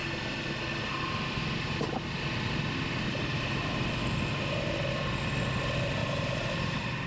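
Milling head of a Shoptask XMTC Gold lathe-mill combo running, with an end mill facing the bosses of a small bronze casting: a steady machine whir that cuts off near the end.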